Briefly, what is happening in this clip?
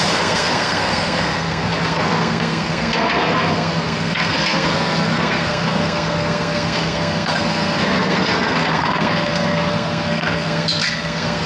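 Hitachi 350 demolition excavator on a Kiesel KMC 400 boom, its six-cylinder Isuzu diesel and hydraulics running with a steady drone and hum. Broken concrete clanks and crashes at irregular intervals as the grab works the rubble.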